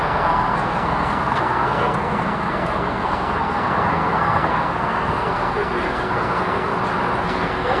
Overath, Deutschland - overath, station, trains
At the station. The sounds of a train arriving and depart and another train arriving with people bailing out.
soundmap nrw - social ambiences and topographic field recordings
Overath, Germany, 22 April, 13:02